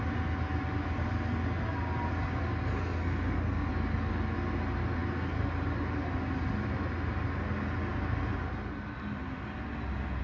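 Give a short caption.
Steady low rumble of airport ramp machinery around a parked airliner at the gate.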